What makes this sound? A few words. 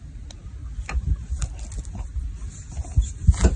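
handling noise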